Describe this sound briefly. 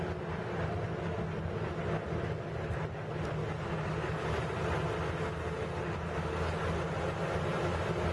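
Bus diesel engine running steadily at cruising speed, heard from inside the cabin, with road and wind noise.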